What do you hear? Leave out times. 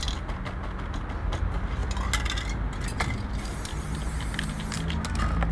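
Scattered clicks and crinkles of hands handling paint tools on a work table.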